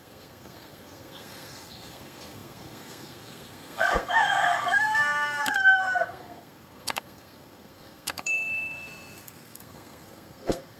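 A rooster crows once, a long call of about two seconds that rises, holds and falls away. A few sharp clicks and a soft knock follow.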